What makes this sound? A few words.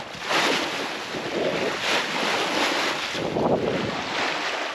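water on hull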